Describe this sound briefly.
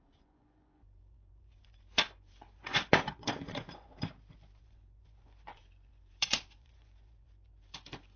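Steel parts handled and set down with scattered light clicks and taps.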